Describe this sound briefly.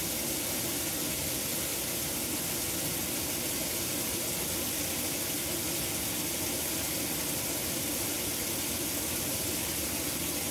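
KitchenAid Superba top-load washing machine filling: a steady rush of water spraying into the tub onto the clothes while the agitator stays still.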